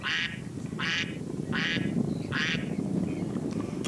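A bird calling four times in an even series, short harsh calls about three-quarters of a second apart.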